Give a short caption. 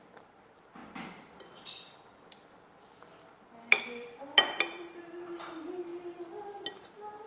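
Metal spoon and fork clinking and scraping against a plate while eating rice.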